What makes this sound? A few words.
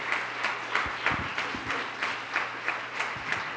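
applause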